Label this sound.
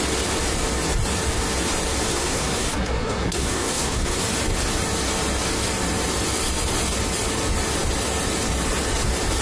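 airbrush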